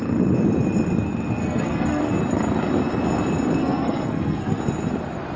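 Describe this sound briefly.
Agusta A109 helicopter flying a display pass overhead: a steady rumble of rotor and turbine engines with a faint high turbine whine, swelling and easing a little as it manoeuvres.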